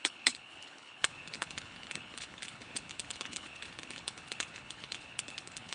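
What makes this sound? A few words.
campfire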